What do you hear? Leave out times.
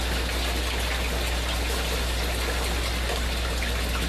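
Water trickling and splashing steadily down through aquaponic grow towers, with a constant low hum beneath and a few faint ticks.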